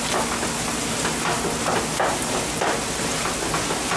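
Ground turkey sizzling steadily in a skillet while a wooden slotted spatula stirs it, with irregular scraping strokes about every half second.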